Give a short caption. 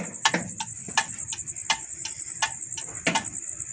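Crickets chirping in a steady high trill, with irregular sharp clicks and knocks over it.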